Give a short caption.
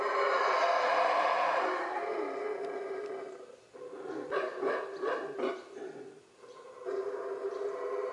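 Howler monkeys howling.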